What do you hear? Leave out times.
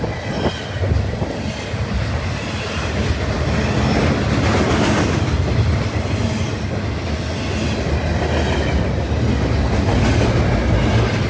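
Double-stack container train's well cars rolling past close by: a steady rumble of steel wheels on rail with regular clatter and a thin high wheel squeal.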